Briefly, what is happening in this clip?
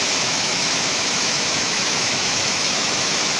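Torrential rain pouring down in a steady, unbroken rush, falling on roofs and paving, with rainwater running down the steps.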